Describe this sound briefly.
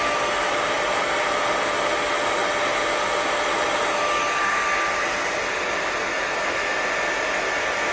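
Handheld hair dryer with a diffuser attachment running steadily: an even rush of air with a faint motor whine over it.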